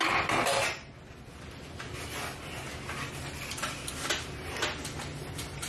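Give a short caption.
Plastic diffuser lens of a ceiling fluorescent light fixture being unclipped, lowered and handled.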